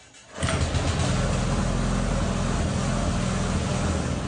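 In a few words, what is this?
boat engine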